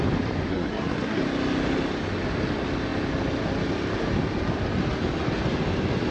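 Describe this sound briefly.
Adventure motorcycle engine running under way on a gravel track, its note rising and falling with the throttle, over steady wind and road noise.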